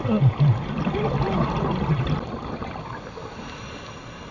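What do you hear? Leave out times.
Scuba regulator breathing recorded underwater.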